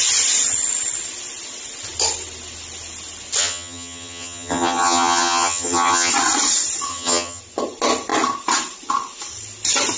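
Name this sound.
sizzling wok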